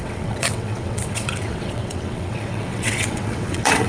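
Fresh eggs being cracked by hand over a stainless steel bowl: a few faint cracks and crunches of eggshell, with one sharper click near the end.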